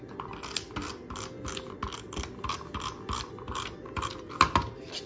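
Creative Memories tape runner drawn across cardstock in a series of short scratchy strokes, laying adhesive, with paper handled and shuffled toward the end.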